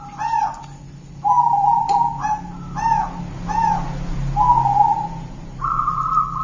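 Zebra dove (perkutut) cooing: short coo notes in several phrases, ending in one longer, slightly higher note.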